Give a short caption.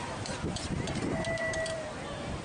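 Busy outdoor bustle with voices around a food stall.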